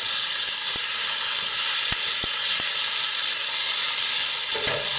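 Chicken breast fillets sizzling in a hot oiled frying pan on full heat, a steady loud hiss, as they are turned over with a wooden spatula. A few sharp clicks stand out in the first three seconds.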